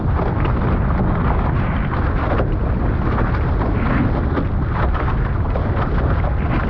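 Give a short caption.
Steady wind buffeting the microphone, with water rushing and splashing past the hulls of a Nacra 15 sailing catamaran under way.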